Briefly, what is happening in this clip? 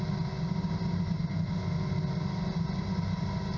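Corvette race car's V8 engine heard from inside the cockpit at full throttle near top speed, a steady loud drone.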